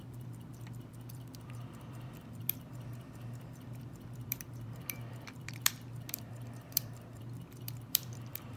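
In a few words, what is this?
lock pick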